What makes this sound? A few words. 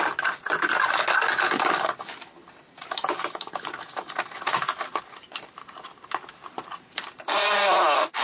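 pouring liquid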